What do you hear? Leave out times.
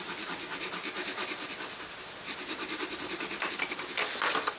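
Coloured pencil shading on paper: a soft, steady scratchy rubbing of quick back-and-forth strokes as the brown colour is laid into the ice-cream cone. A few sharp taps cut in.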